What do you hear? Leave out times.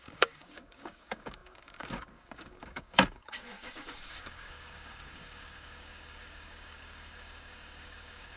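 Plastic dash trim panels clicking and snapping into place.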